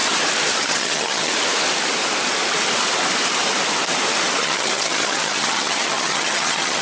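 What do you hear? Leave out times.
Rushing whitewater of a small river rapid: a steady, even rush of water.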